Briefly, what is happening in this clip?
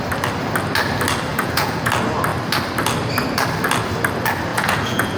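Table tennis balls clicking off bats and tables from rallies at several tables at once: a quick, irregular string of sharp ticks.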